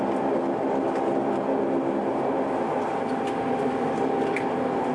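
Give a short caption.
Cabin noise of a Saab 340B's General Electric CT7 turboprop engines and propellers while the aircraft taxis: a steady drone with a steady high tone over several lower tones, and scattered light clicks.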